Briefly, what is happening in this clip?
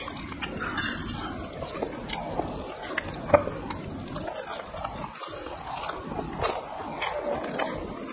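Two people chewing and smacking their lips while eating rice and fish curry with their fingers, making many small, sharp, wet clicks throughout.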